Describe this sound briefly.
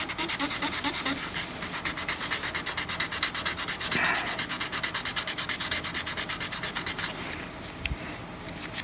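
Hand-sanding with a small piece of 320-grit sandpaper on the bite plate of a metal mouthpiece: rapid back-and-forth scraping strokes, broken by a few short pauses. At this stage the sanding removes the scratches left by the coarser 220 grit.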